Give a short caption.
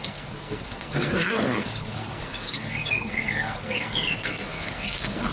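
Two Miniature Pinschers playing rough, in several bursts of dog noise.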